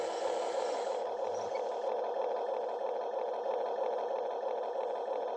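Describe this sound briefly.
Small electric motors and gearboxes of radio-controlled toy construction models, a Huina excavator and dump truck, whirring steadily with a fine gear rattle.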